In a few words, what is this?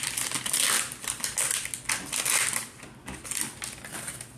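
card pack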